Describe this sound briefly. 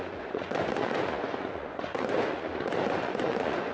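Fireworks display: aerial shells bursting in rapid succession, a dense, near-continuous run of bangs and crackles.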